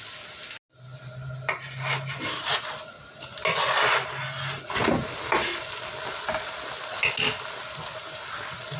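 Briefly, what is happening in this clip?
Katmer flatbread frying in oil on a flat pan with a faint, steady sizzle.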